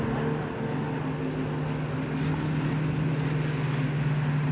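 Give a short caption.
Wind and water rush.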